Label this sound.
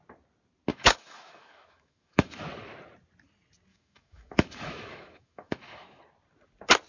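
pistol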